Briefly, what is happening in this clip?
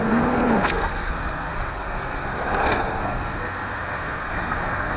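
Steady wind rushing over the microphone of a small camera carried aloft on a kite.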